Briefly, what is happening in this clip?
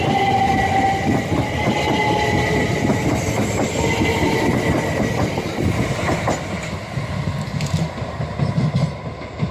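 Southern Class 377 Electrostar electric multiple unit passing close by.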